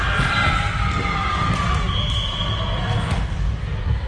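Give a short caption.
Volleyball sports-hall sound between rallies: players' voices calling out and a ball bouncing on the wooden court floor.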